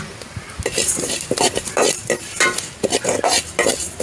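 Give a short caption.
Cumin and fennel seeds being dry-roasted without oil in an aluminium pan and stirred with a steel spoon.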